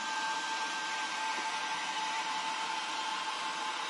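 Hair dryer running steadily over freshly dyed paper tiles to dry them: a steady rush of air with a constant whine.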